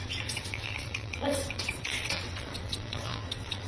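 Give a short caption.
Poodle puppies' claws clicking and pattering on a tiled floor as they scamper about: a quick, irregular run of sharp ticks.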